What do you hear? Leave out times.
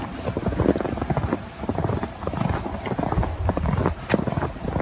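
Footsteps crunching through fresh snow, an irregular run of crisp crunches.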